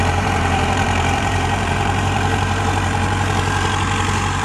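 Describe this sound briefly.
Iseki 7020A tractor's diesel engine running steadily under load while pulling a disc harrow across a field.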